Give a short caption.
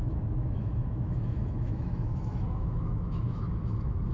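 Steady low rumble of a car driving at highway speed, about 105 km/h, heard from inside the cabin: tyre, road and engine noise.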